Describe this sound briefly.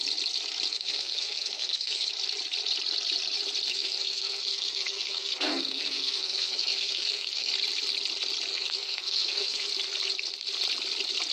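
Fish pieces sizzling as they shallow-fry in hot ghee, a dense steady crackling hiss.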